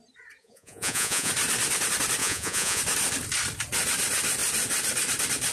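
Rapid, scratchy rubbing against the polycarbonate bottom of a 5-gallon water bottle, starting suddenly about half a second in and going on steadily.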